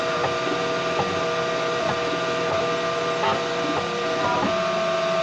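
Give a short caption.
Homemade 3D printer working through a PLA print: its stepper motors whine in steady tones that jump to a new pitch with each move of the print head, with short clicks between moves.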